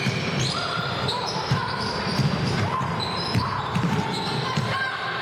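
Basketball being dribbled on a hardwood gym floor, with many short, high squeaks from sneakers as players cut and run, over spectators chattering.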